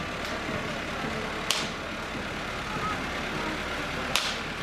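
Tractor engine running steadily as it pulls a loaded trailer slowly past, a dense low rumble. Two sharp clicks cut through it, about one and a half seconds in and again near the end.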